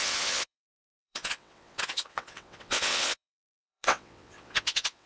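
Pneumatic impact wrench running in short bursts while spinning the castle nuts off an old Model T rear spring, with sharp metallic clinks of sockets, nuts and tools between the bursts. The sound cuts out completely between the bursts.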